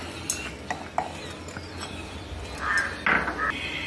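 Light clicks of a small glass dish tapping against a stainless-steel mixer-grinder jar as spices are tipped in, with one sharper knock about three seconds in.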